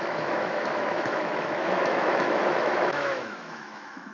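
High-speed blender motor running at speed, churning a thick mousse mix while the tamper is worked down through the lid. About three seconds in the motor is switched off and winds down with a falling pitch, followed by a few light knocks.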